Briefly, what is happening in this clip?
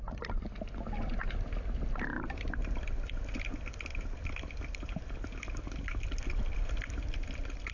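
Underwater sound through a submerged camera in the sea: a steady, muffled low rumble of moving water with scattered sharp clicks and crackles.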